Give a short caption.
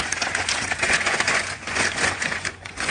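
Crumpled brown kraft packing paper crackling and rustling as it is pulled from a box and unwrapped by hand.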